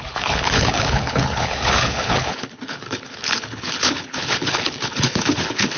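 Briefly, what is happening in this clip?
Plastic packaging crinkling and rustling as an item is pulled out of a plastic mailing bag, with a few sharper knocks.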